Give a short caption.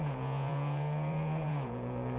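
Race-prepared TVS Apache 200 single-cylinder engine with a free-flow full-system exhaust and no catalytic converter, running at low revs as the bike rolls off.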